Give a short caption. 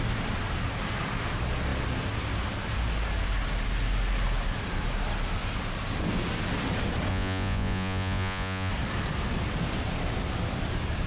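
Steady summer rain falling on pavement.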